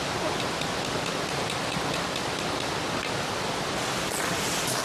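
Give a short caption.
Hands working a corner of a DD Tarp on gravel.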